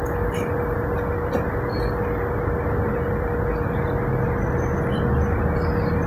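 Steady background hum with a constant mid-pitched tone, and a few faint clicks.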